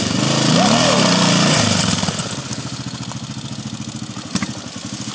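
Enduro dirt bike engine revving up and falling back about a second in, then running steadily at a low, quieter idle.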